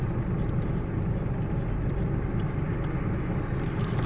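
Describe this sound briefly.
Steady low rumble inside a car's cabin as the car idles.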